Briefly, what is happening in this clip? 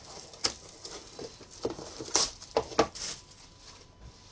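Shrink-wrap plastic being torn and peeled off a trading card hobby box.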